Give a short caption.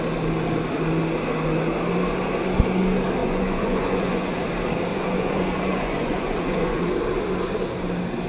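Personal watercraft engine running steadily to drive a flyboard through its hose, over the rush of churning water.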